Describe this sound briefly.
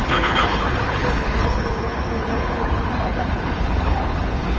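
Busy city road traffic heard from above, a steady rumble of cars, minibuses and buses passing.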